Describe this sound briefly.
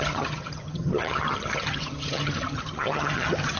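Water splashing and sloshing as a swimmer beside a wooden canoe ducks under and resurfaces.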